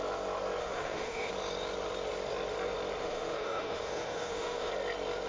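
Gravity-feed compressed-air spray gun hissing steadily as it sprays clear lacquer onto a car fender.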